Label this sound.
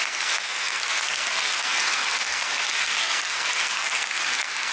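audience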